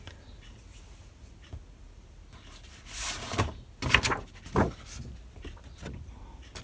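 A sheet of patterned paper rustles and slides as it is picked up and handled, with a few light taps, mostly about two and a half to four and a half seconds in.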